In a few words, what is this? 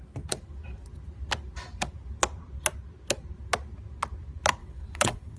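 slime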